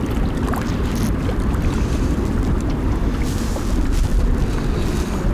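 Wind blowing over the microphone with choppy waves washing against a concrete pier: a steady low rumble under a wash of surf noise.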